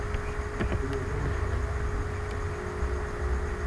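Steady faint background hiss with a low electrical hum and a thin steady tone, and a faint click about a second in.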